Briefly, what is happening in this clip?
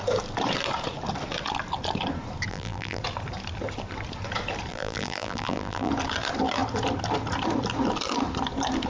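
Dogs chewing and crunching frozen raw chicken and mackerel, in irregular crisp crunches.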